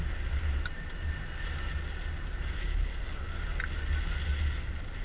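Small boat's outboard motor running steadily, a low rumble with a thin steady whine above it, with a few light clicks.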